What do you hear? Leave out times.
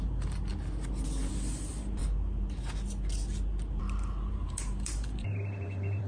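A notebook being handled: small clicks and paper rustling as a plastic page clip is fixed onto a sketchbook page.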